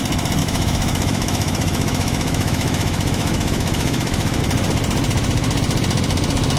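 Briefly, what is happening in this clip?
A boat's engine running steadily, heard from on board.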